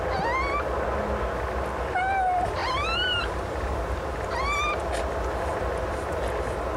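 Newborn kittens mewing: four short, thin, high-pitched cries, each rising in pitch, two of them close together near the middle.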